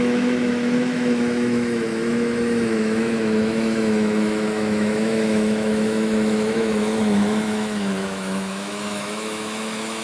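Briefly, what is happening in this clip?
A John Deere 4250 pro stock pulling tractor's diesel engine running flat out under load as it drags the weight sled.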